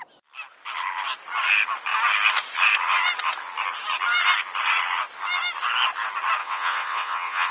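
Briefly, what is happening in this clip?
A flock of flamingos calling together.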